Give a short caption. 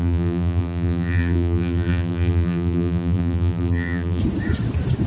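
Birds calling in short, scattered notes over a steady low rumble, with a thin steady high-pitched tone underneath.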